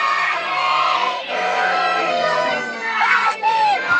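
A crowd of children shouting and cheering together, many high voices overlapping.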